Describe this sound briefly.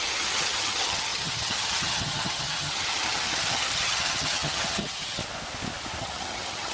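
A waterfall plunging down a rock face onto a shallow pool: a loud, steady rush of falling and splashing water, with irregular low buffeting on the microphone.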